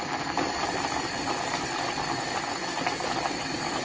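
Beef simmering in a pan of liquid under a layer of freshly added vegetables: a steady bubbling hiss.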